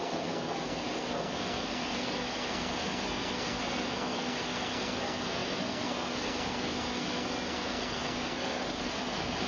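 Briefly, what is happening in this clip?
Sawmill machinery running: a loud, steady mechanical noise with a constant hum, with no distinct cutting strokes standing out.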